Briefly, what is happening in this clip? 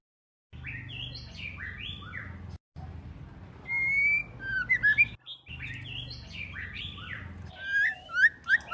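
White-rumped shama calling in short phrases of whistles and chirps, broken by brief pauses.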